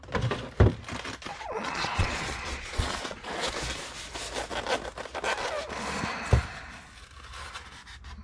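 Styrofoam packing and a cardboard box being handled: the foam block slid out of the box and its halves pulled apart, rubbing and scraping, with a few light knocks, the sharpest about six and a half seconds in.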